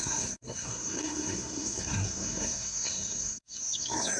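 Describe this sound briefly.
Wild boars shut in wire-mesh cages squealing.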